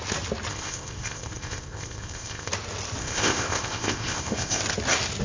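Plastic packaging bag crinkling as hands open it and handle the mesh net bag of filter media inside, with a few sharp clicks; the loudest is about four and a half seconds in.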